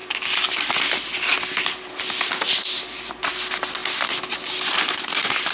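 A sheet of white letter-size printer paper being folded over by hand and creased, with rustling and short irregular crackles of the paper.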